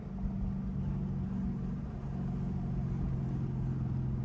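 Straight-piped 2021 Dodge Durango R/T's 5.7-litre HEMI V8 running while cruising, heard from inside the cabin as a steady low exhaust note. The note steps lower about two seconds in.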